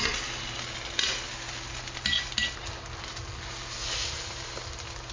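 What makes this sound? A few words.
frying food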